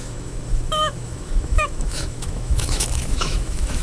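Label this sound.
puppy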